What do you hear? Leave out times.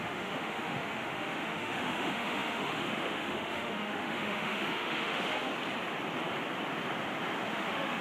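Sea surf breaking on a beach: a continuous rushing wash of waves.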